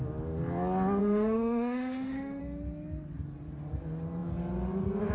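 Superbike engine accelerating hard, its note climbing steadily in two long rises and loudest about a second in.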